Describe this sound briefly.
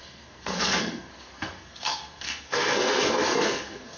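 Metal clanking and clatter at the top of a homemade steel-drum wood gasifier burner as it is opened and loaded with wood. Sharp knocks come first.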